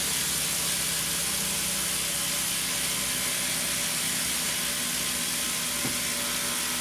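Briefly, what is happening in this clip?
Makita 40V XGT impact drivers and impact wrenches hammering continuously while driving 10-inch, 7 mm stainless timber screws into timber.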